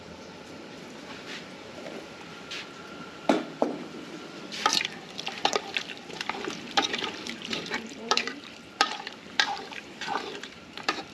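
Chicken stock poured in a thin stream into an aluminium pot of stew, then a metal spoon stirring the stew, with sharp clicks and knocks of the spoon against the pot from about three and a half seconds in.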